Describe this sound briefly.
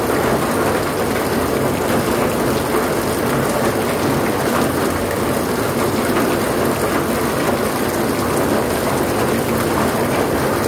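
Rain falling steadily, a constant even hiss that neither builds nor eases.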